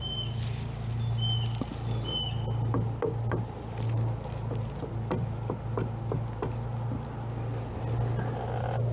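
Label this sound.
wood knocking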